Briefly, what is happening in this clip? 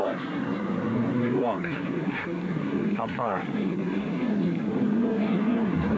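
A coach bus's diesel engine running steadily.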